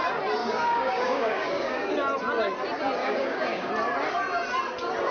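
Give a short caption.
Many overlapping voices chattering in a busy, crowded dining room, with no one voice standing out, at a steady level throughout.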